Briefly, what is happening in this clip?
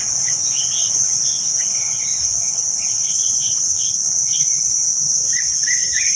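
A steady, high-pitched insect drone that never lets up.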